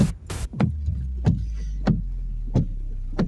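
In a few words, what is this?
car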